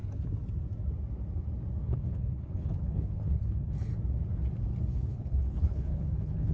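Steady low rumble of a four-wheel-drive truck's engine and tyres, heard from inside the cab while driving on an ice-covered gravel road.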